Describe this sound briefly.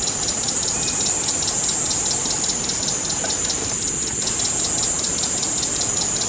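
Tropical forest insect chorus.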